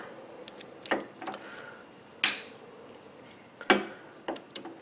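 Diagonal cutters snipping and clicking at plastic cable ties on a scooter's wiring harness: a handful of sharp snaps about a second apart, the loudest midway.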